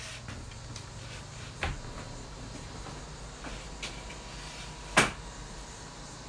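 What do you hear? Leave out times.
Doors being opened and handled: a series of separate knocks and clicks.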